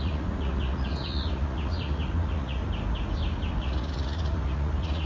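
A small bird chirping in a long series of short high chirps, about three to four a second, with a short pause near the end, over a steady low background rumble.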